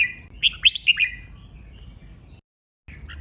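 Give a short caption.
Red-whiskered bulbuls singing.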